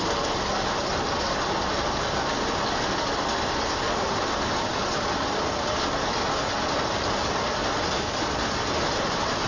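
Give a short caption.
Heavy rain pouring steadily, a dense even hiss of downpour with no thunder.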